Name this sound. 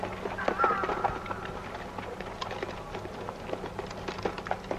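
footsteps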